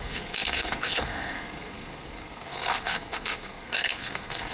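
Scissors cutting cardstock in short snips, in three quick clusters with pauses between, trimming and angling glue tabs.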